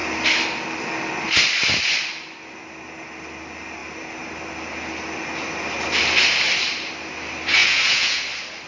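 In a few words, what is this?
machinery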